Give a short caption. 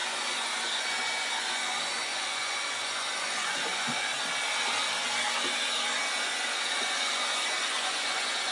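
Handheld Revlon hair dryer blowing steadily, a continuous rush of air with a faint motor whine.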